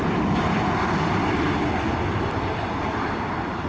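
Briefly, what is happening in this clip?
Airbus A320 jet engines running at high power as the airliner rolls along the runway, a loud steady roar with a whine on top.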